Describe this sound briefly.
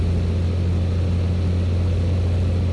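Single-engine light aircraft's engine and two-blade propeller heard from inside the cockpit: a loud, steady low drone that holds even throughout.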